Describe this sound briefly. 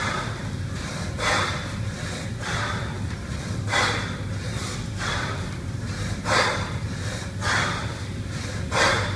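A man breathing hard through kettlebell cleans.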